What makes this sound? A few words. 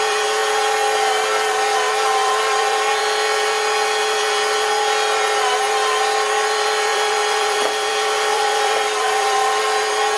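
farm machinery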